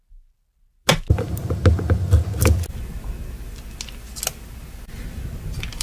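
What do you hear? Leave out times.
A kitchen knife slicing through a chilled log of Earl Grey butter-cookie dough.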